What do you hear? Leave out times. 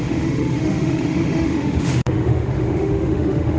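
Argo Cirebon passenger train running at speed, heard from inside the carriage: a steady rumble of wheels on rails.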